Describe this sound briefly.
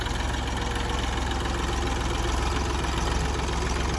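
Massey Ferguson 241 DI tractor's three-cylinder diesel engine running steadily at low speed while pulling a rear implement through the soil.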